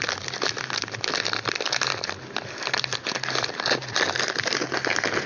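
Small clear plastic parts bag crinkling irregularly as fingers work inside it to pick out chainsaw chain connector links.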